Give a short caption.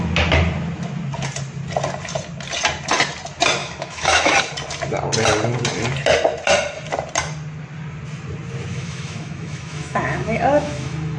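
Slotted metal ladle clinking and scraping against a stainless steel pot as chicken feet are tossed with seasonings.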